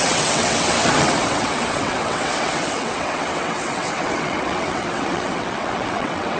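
Nankai 8300 series electric train running in along the line, a steady noise of wheels on rail that gradually softens.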